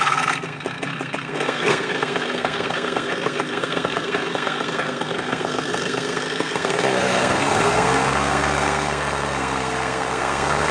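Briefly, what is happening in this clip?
Paramotor engine and propeller throttled up for takeoff.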